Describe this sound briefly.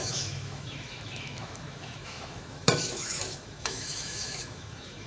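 Stainless-steel slotted spoon stirring milk thickened with cornflour in a steel pot, scraping around the pot with about seven sharp clinks against the metal.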